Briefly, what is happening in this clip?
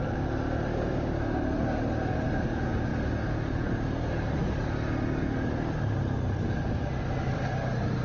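ATV engine running under way on a dirt trail, heard on board the quad, its note rising and falling as the throttle changes.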